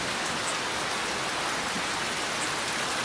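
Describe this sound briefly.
Heavy rain falling steadily, an even hiss of drops on surfaces.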